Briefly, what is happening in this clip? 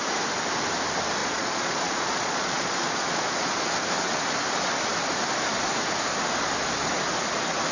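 Mountain waterfall pouring down a rocky gully: a loud, steady rush of falling water that does not let up.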